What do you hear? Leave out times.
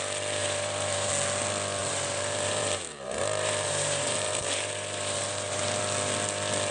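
Backpack brush cutter's petrol engine running at high speed while cutting grass.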